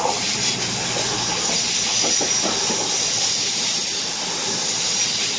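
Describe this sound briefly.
Cross Country Class 221 Super Voyager diesel-electric multiple unit passing through a station at speed without stopping. It makes a steady rush of air and wheel-on-rail noise as the carriages go by close to the platform.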